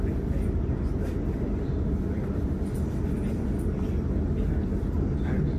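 Sydney suburban train running between stations, heard from inside the carriage: a steady low rumble of wheels on track with a few faint clicks.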